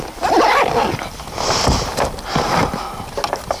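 Fishing gear being handled in a canoe: rustling and scattered small clicks, with a dull knock against the hull about two seconds in.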